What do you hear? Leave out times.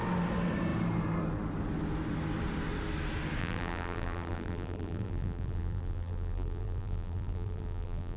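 Steady low rumble of wind and road noise on a moving bicycle.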